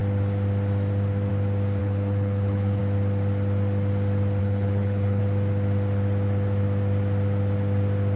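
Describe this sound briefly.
Steady electrical hum of a hydroelectric power station: a low drone with a stack of higher overtones above it, holding the same pitch and level throughout.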